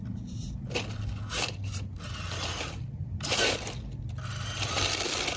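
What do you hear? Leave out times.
Hobby Plus CR18P EVO Pro small-scale RC rock crawler climbing over boulders: its electric motor and geared drivetrain whirring in spurts, with its tyres scraping and clicking on the stone.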